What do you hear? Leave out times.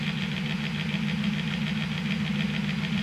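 A machine running with a steady hum and a fast, even flutter.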